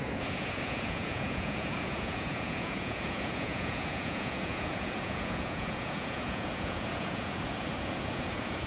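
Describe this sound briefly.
Ocean surf breaking and washing up the shore over sand and rocks: a steady rush of waves.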